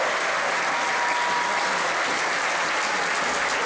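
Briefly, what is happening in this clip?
A large crowd applauding.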